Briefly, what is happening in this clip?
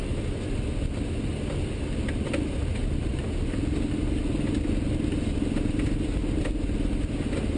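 A four-wheel-drive vehicle crawling over a rocky dirt trail, heard from inside the cab: steady engine and tyre rumble with a few small knocks and rattles.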